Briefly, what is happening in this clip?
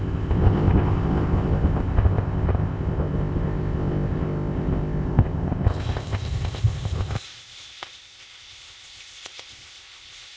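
Toyota LandCruiser four-wheel drive under way on gravel and dirt roads: a steady low rumble of engine and tyre noise with some wind, changing abruptly at several cuts.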